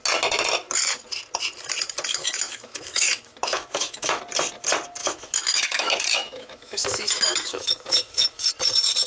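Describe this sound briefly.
A spoon stirring and scraping a dry spice mix of brown sugar, cinnamon and grated orange peel in a bowl, with rapid, repeated clinks and scrapes against the bowl. The brown sugar has gone hard, and the spoon is working through its clumps.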